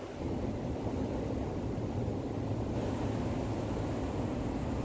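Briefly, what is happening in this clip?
Typhoon wind and heavy rain, a steady rushing hiss.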